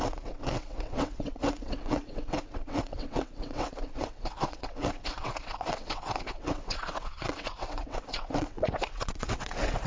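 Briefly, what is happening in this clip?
Freezer frost being bitten and chewed close to the microphone: a continuous run of crisp, crackling crunches as the packed ice crystals break between the teeth.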